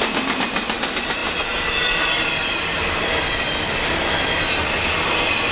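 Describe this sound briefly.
Double-stack intermodal freight train's well cars rolling past close by: a steady rumble and clatter of steel wheels on the rails, with a faint wavering wheel squeal above it.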